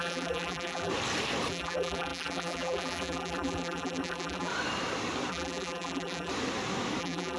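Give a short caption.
Steady rush of a shallow creek flowing over rocks.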